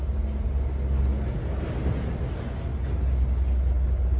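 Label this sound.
rumble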